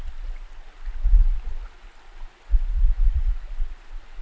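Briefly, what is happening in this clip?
Creek water heard from an underwater camera.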